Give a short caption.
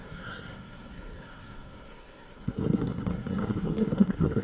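Scuba diver breathing through a regulator underwater.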